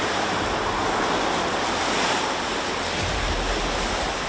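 Rough sea surf breaking on rocks below a seawall: a steady rushing of waves, with a deeper surge about three seconds in.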